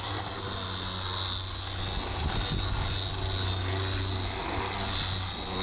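Electric hand sander running steadily against the fiberglass skin of a boat rudder, sanding it down toward the final layer. A high whine that wavers slightly in pitch sits over a constant low hum.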